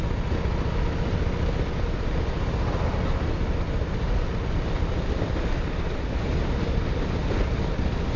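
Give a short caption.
Harley-Davidson V-twin motorcycle riding steadily at road speed, a loud, even rumble with no let-up.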